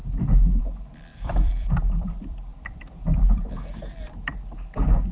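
Water slapping against a kayak hull in repeated surges about every second and a half, with wind buffeting the microphone and a few light clicks in between.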